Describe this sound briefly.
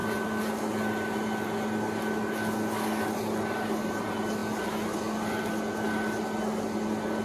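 Backpack leaf blower running steadily at full power, blowing dry leaves.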